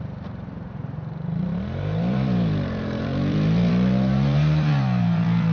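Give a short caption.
250cc quad bike engine revving up and down over and over as the quad spins doughnuts on loose dirt.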